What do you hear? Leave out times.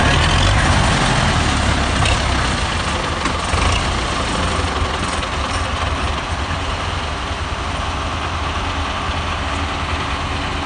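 Diesel tractor engines running as a bogged Belarus MTZ-820 works in deep mud.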